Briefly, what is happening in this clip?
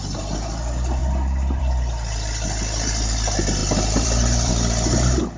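Toyota pickup rock crawler's engine running at low revs while it climbs a rock ledge, with rises and falls of throttle and scattered knocks and scrapes of tyres and chassis on rock.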